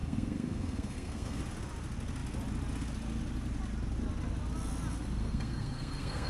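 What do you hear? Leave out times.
Busy street traffic.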